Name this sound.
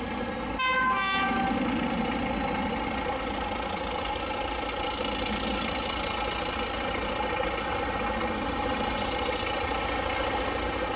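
diesel locomotive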